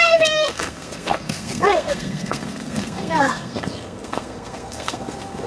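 High-pitched children's voices calling out wordlessly: one long call at the start, then shorter ones, over footsteps on a dirt trail.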